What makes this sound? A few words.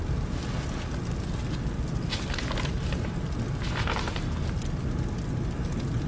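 clatter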